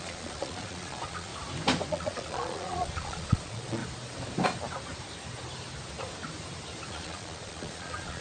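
Chickens clucking in the background, with a couple of short sharp knocks or splashes.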